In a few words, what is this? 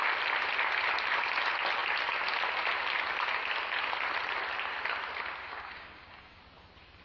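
applause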